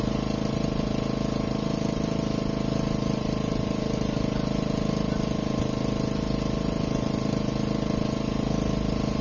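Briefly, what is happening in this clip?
Engine aboard an outrigger fishing boat running steadily at an unchanging speed.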